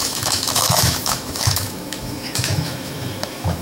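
Plastic wrapper of a trading card pack being torn open and crinkled, loudest about a second in, then quieter crackles of the wrapper being handled.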